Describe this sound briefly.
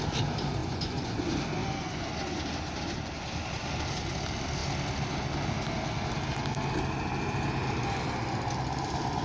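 Heavy diesel dump trucks running and driving across a dirt construction site.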